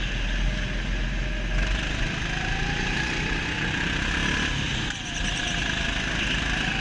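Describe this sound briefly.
Go-kart running at speed.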